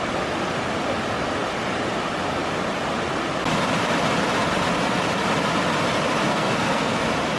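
Waterfall rushing over broad rock slabs: a steady, even rush of white water, a little louder from about three and a half seconds in.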